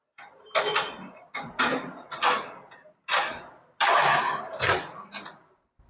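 Metal clacks and knocks from a door's bolt and latch being worked as the door is unlocked and swung open, a series of sharp strikes with the loudest about four to five seconds in.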